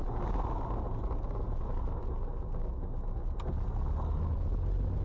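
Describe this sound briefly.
Engine and road noise of a moving car heard from inside the cabin through a dashcam microphone.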